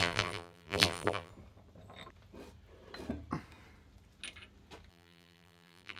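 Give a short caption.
Sharp metallic clinks and taps of steel tools against a steel block and press as a touch mark is stamped into a forged spring fuller. They come in clusters with quiet gaps.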